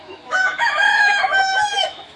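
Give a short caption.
Gamecocks crowing one after another.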